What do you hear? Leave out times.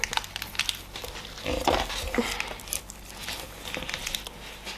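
Small candy wrappers crinkling and rustling as they are handled, a run of quick crackles, with a couple of soft knocks of things set down on the table.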